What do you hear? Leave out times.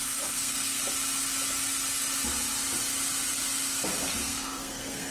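1996 YCM Supermax CNC vertical machining center running a program with its spindle at about 7,600 RPM.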